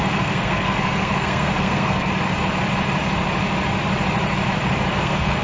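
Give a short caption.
Box truck engine running as the truck pulls slowly away.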